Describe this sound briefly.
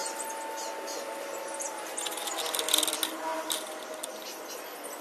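Small metal parts clinking against a glass jar as the oil strainer spring is put into a jar of cleaning petrol.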